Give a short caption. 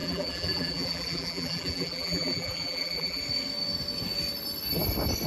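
Wheels of a slow-moving ER2 electric train squealing with a high, steady screech as it rolls through the depot's curves and points, over low rumbling noise.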